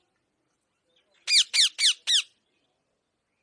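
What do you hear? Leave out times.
Rose-ringed parakeet calling in three quick runs of shrill, falling screeches, four to six notes each, with short silences between the runs.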